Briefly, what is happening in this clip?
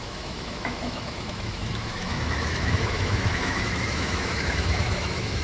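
Model railway train passing close by on the track, its wheels and motor making a low rumble with a faint whine.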